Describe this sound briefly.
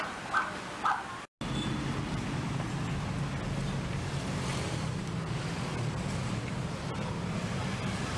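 Dense road traffic, mostly motorcycles and cars, passing close by.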